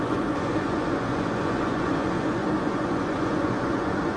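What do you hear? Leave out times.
Hot air rework station blowing steadily at low airflow (ten percent, 380 °C) while reflowing corroded surface-mount solder joints: an even, unchanging hiss.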